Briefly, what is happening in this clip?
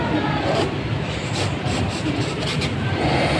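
Graphite pencil scratching on drawing paper in groups of short, light strokes.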